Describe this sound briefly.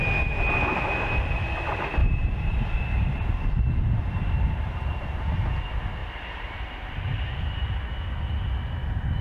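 Class 350 Desiro electric multiple unit pulling away, its traction motors whining in several tones that rise in pitch as it gathers speed, over the rumble of wheels on rail.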